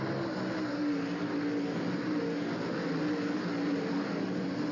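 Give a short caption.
Dirt-track race car engines running hard around the oval, a loud, unbroken roar of several cars that swells and falls back as they pass.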